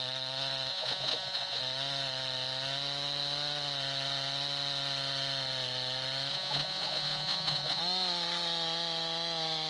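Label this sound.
chainsaw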